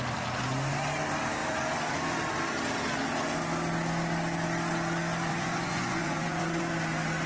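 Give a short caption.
Ford diesel mega mud truck engine running under load as the truck churns through a mud bog.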